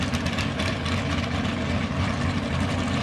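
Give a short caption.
A steady low engine drone that neither rises nor falls in pitch or loudness.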